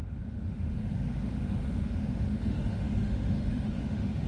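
BMW F30 cabin blower fan running at full speed, with a steady rush of air from the vents. The motor's faint whine rises and levels off about a second in as the fan finishes spinning up.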